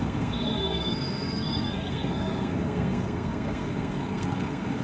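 Busy street traffic noise, a steady low rumble, with two thin high-pitched squeals in the first half.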